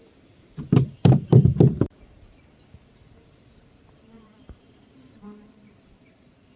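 A quick run of about five loud knocks on the kayak, close to the camera, lasting about a second, then only faint insect-like chirps.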